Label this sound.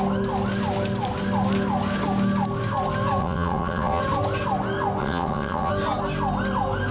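ambulance siren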